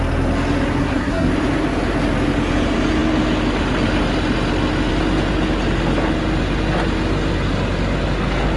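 Diesel engine of a heavily loaded log truck running steadily at low revs under load as the truck crawls up a steep muddy slope.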